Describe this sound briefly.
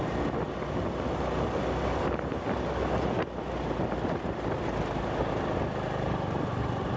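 Honda motorcycle engine running under way, heard from the rider's seat.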